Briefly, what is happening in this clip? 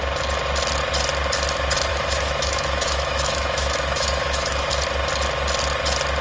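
Film projector running.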